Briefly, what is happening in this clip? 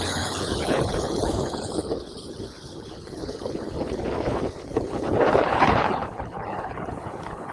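Indistinct voices of people talking over steady vehicle engine noise.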